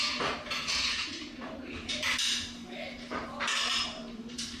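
Clinks and rattles of the white tubular metal frame of a toilet rack organizer as its pieces are fitted together by hand. They come in several short bursts, the loudest about two and a half seconds in and again just before four seconds, over a faint steady hum.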